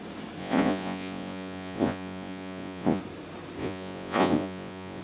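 A few short, sharp knocks and clicks of hands handling parts, about a second apart, the loudest about half a second in and a quick double knock near the end.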